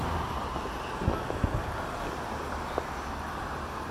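Steady low rumble of city street traffic, with a few short distant fireworks booms: two close together about one and a half seconds in and another about three seconds in.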